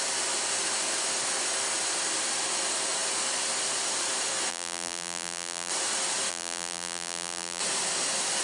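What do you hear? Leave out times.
Spindle of a 2011 DMG Mori Seiki DMU 50 five-axis machining center running at 3,800 RPM: a steady whirring hiss.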